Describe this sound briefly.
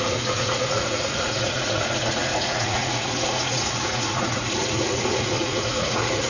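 Bathroom sink tap running steadily.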